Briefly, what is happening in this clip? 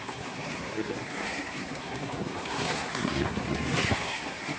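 Wind rumbling on the microphone over choppy lake water lapping and splashing.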